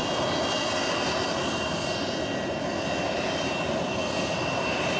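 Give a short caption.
Fixed-wing aircraft engines running steadily, a continuous rushing noise with several steady high whining tones on top.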